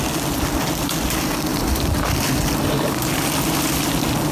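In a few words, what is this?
bees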